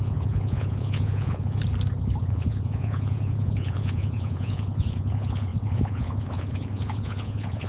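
Lake water lapping and trickling around a wading angler while a bluegill is reeled in, with faint small clicks over a steady low hum.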